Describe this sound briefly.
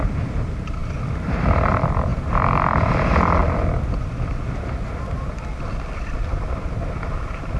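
Wind buffeting the microphone of a body-worn camera on a skier moving downhill.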